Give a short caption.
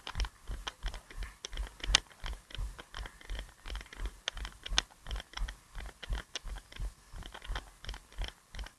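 A runner's footfalls carried through a head-mounted action camera.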